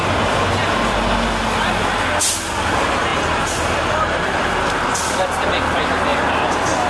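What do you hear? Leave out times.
Many people talking at once at a crowded party.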